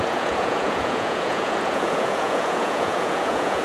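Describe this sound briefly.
Steady rush of creek water running over rocks and shallow rapids.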